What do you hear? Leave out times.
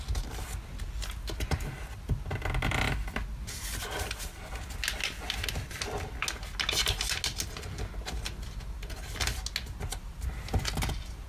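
Sheet of origami paper being folded and creased by hand on a wooden tabletop: irregular crinkling rustles and sharp clicks and taps as fingers press the folds flat.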